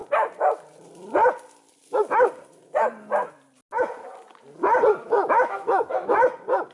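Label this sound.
animal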